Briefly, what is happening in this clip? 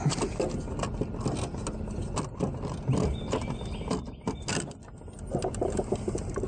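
Scattered light clicks, knocks and rattles of hands working an ABS control module (EBTCM) loose and pulling it off its hydraulic brake pump unit.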